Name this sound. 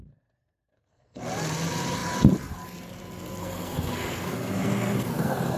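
electric motor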